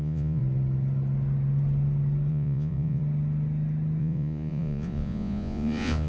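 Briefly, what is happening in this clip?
Nissan Skyline R33's straight-six engine and exhaust, heard from inside the cabin, revving up and dropping back several times as it changes gear.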